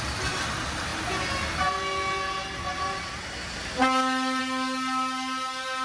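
A lorry's engine rumbling as it drives past, then a long, steady horn blast about three and a half seconds in that lasts about two seconds and cuts off.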